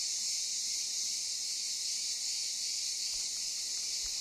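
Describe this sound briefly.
A steady, high-pitched buzzing chorus of insects that never lets up.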